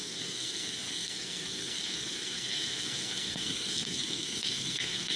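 Outdoor tropical forest ambience: a steady high-pitched hiss, with several short, sharp chirps in the last two seconds.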